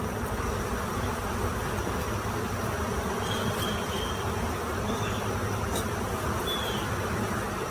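Colony of Italian honey bees buzzing around an open hive, a steady low hum.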